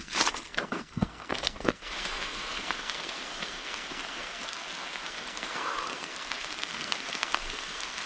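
A hiker's footsteps on the trail, about two or three steps a second, stop a little under two seconds in. A steady hiss carries on after them.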